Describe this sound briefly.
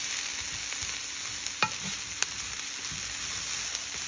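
Shredded cabbage and onion sizzling as they stir-fry in a non-stick pan, turned with a wooden spatula that knocks against the pan every now and then.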